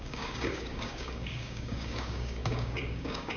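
Close-miked chewing: irregular crackly mouth and chewing noises from a person eating fried food, over a low steady hum.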